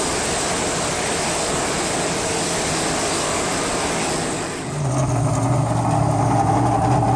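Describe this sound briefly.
Dirt modified race cars' V8 engines at speed, a loud, dense wash of engine noise.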